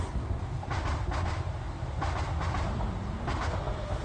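Heavy wind rumble on the microphone, with several short gusty bursts, over the whine of a quadcopter's motors in flight; a steady motor tone comes in about three and a half seconds in.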